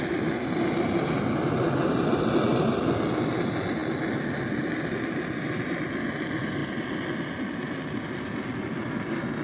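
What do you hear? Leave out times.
Backpacking gas canister stove burning steadily under a pot of water, a low, even rushing noise.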